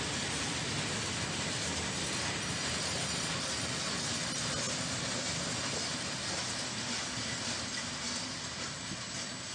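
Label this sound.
locomotive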